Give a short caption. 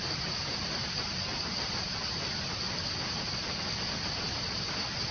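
Insect chorus: a continuous high-pitched drone, unbroken and even, over faint steady background noise.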